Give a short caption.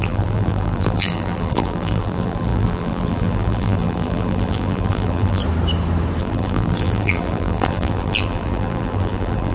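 Tennis rally on an outdoor hard court.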